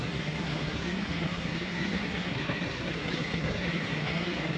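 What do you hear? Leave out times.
Car engine idling steadily, an even low hum.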